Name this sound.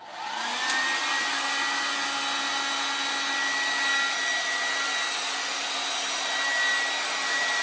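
hair dryer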